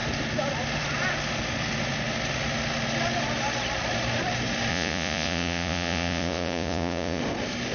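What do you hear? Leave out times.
Yanmar tractor's diesel engine running steadily under load as the tractor churns on steel cage wheels through thick paddy mud, puddling the field.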